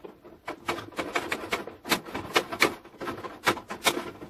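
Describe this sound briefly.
Chicken-wire mesh being handled and worked at the edge of a wooden planter: irregular sharp clicks and rattles, with a faint steady hum underneath.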